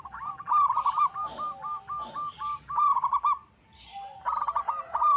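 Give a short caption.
Zebra dove (perkutut) cooing.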